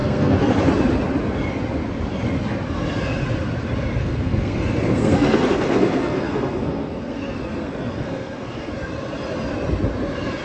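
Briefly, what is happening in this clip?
Double-stack intermodal freight train passing at speed: a steady rumble and rattle of steel wheels on the rails.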